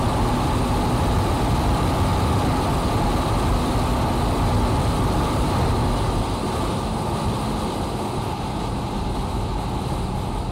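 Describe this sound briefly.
A motor vehicle's engine speeding up.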